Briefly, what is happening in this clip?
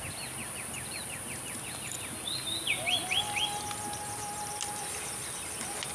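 Lakeside ambience: a steady high insect drone, with birds calling over it, first a quick run of short repeated notes.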